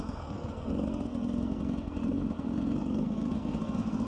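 Beta 300 RR two-stroke enduro motorcycle engine running under way at fairly steady revs, the note wavering quickly.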